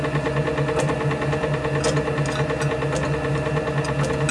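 A steady mechanical hum from a running machine, with a few light metallic clicks as a piece of sheet steel is set against the jaws of a lathe's four-jaw chuck.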